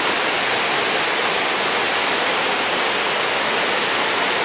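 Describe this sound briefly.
Loud, steady rush of fast-flowing creek water, an even hiss with no breaks.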